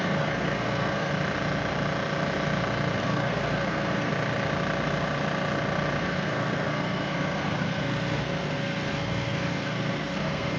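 Fire engine's diesel engine running steadily at close range, a constant hum with no change in speed.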